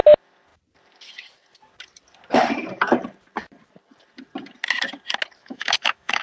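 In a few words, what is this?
clicks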